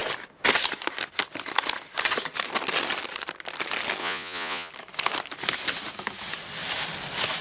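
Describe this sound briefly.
Plastic and foil food pouches being handled and shuffled, crinkling and rustling in irregular bursts, with a few sharp knocks as items are set down.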